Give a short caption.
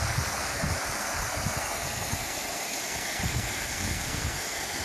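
Hot-spring runoff water rushing and churning over rocks in a shallow thermal channel, a steady rushing noise with low rumbles now and then.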